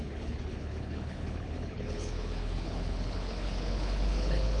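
Vehicle engine and road noise heard from inside the cabin while driving: a steady low drone that grows louder over the last couple of seconds.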